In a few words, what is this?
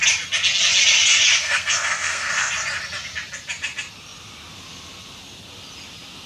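dollarbird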